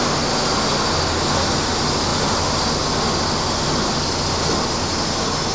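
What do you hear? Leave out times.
Plastic recycling line machinery running: a loud, steady dense noise with a low motor hum underneath.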